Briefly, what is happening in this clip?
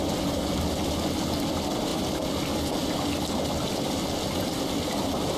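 Ambient mix of steady heavy rain and running water, with faint crackling from a fire.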